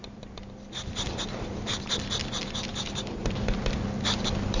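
Lime being zested on a small hand grater: soft, uneven rasping and scraping that starts about a second in and grows a little louder.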